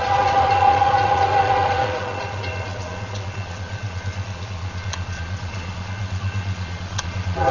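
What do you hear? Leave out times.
Diesel freight locomotive sounding its multi-tone air horn in the grade-crossing pattern, long, long, short, long, over the steady low rumble of the approaching train's engines.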